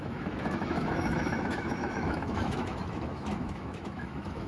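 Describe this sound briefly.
CAT 324E excavator's C7.1 diesel engine running under load, its pitch rising and falling again and again as the hydraulics swing and move the boom.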